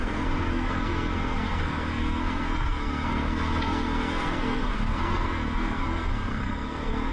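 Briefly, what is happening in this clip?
Motorcycle engine running steadily as the bike is ridden over dirt, its pitch shifting a little with the throttle.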